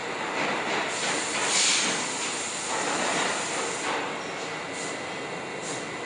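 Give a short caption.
Subway train noise in an underground station: a steady, loud rail rumble with several short bursts of hiss.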